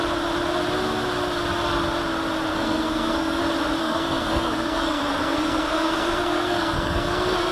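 Blade 350QX quadcopter's four brushless motors and propellers heard from its own onboard camera: a steady drone with a slightly wavering pitch over rushing air noise, cutting off abruptly near the end.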